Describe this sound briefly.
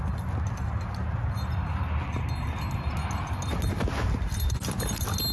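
Footsteps on dry, dead grass with a low steady rumble behind them.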